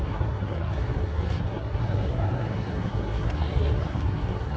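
Steady low rumble of a vehicle heard from inside its cabin, engine and road noise with no sharp events.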